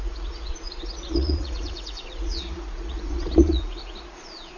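Small birds chirping and twittering, with quick trills and short downward-sliding calls. Two low bumps of camera-handling noise come about one and a half seconds in and again past three and a half seconds.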